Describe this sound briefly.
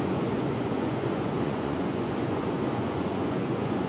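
Fast-flowing river rushing over rocks in white-water rapids: a loud, steady rush of water.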